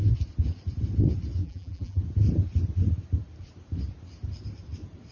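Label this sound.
comb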